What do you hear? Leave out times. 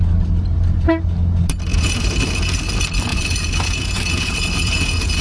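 Tour boat's engine running with a steady low drone.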